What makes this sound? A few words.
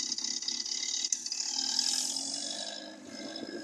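forklift engine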